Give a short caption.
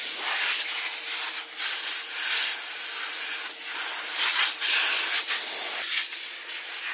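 A paint spray gun hissing as it sprays, in long passes that swell and ease, with a steady low hum underneath.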